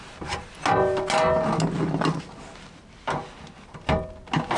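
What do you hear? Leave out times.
Gloved hands handling and setting up a folding metal camp table: irregular rubbing and rustling with sharp clicks and knocks as the legs and frame are fitted and set down.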